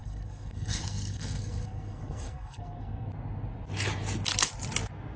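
Rustling and crackling as flatbread and saucy food are handled, loudest about half a second in and again around three and a half to four and a half seconds in, over a steady low hum.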